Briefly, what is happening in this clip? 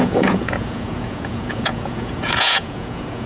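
Loose metal skateboard truck parts (hanger, bushings and washers coming off the kingpin) clinking and rattling in a few short bursts.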